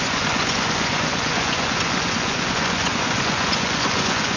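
Beef pieces sizzling in butter and fat in a large wok: a steady frying hiss with scattered small pops.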